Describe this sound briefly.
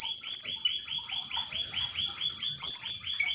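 Asian glossy starling (cucak keling) singing hard.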